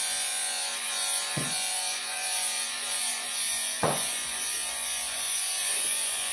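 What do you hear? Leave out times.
Wahl electric pet clippers running with a steady buzz as they shear a Persian cat's long coat.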